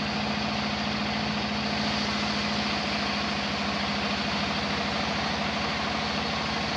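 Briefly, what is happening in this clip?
Large sawmill band saw running with a steady hum while a log is fed through its blade.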